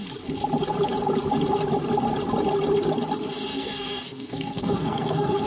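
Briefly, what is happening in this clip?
Underwater ambience.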